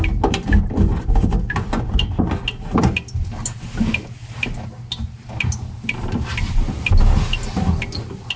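Irregular clicks, taps and knocks of someone moving about and handling things at a kitchen sink, with one heavy thump about six and a half seconds in.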